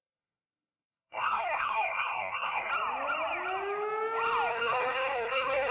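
Police siren, cutting in suddenly about a second in: a fast yelp sweeping up and down about four times a second. About halfway through, a second siren tone joins it and winds steadily up in pitch.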